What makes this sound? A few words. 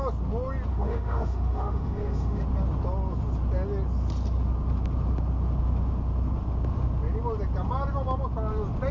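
truck engine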